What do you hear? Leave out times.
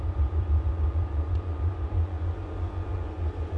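Amplified output of a sound installation.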